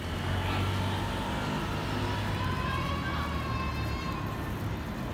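City street traffic: a vehicle engine's steady low rumble, with a faint whine that rises slowly in pitch in the middle.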